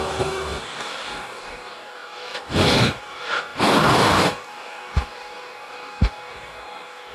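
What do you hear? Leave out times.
Belt grinder running steadily.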